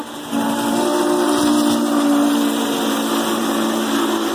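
Chime whistle of Norfolk & Western class J 4-8-4 steam locomotive 611 blowing one long, steady blast: several tones sounding together as a chord, over the rush of the passing train.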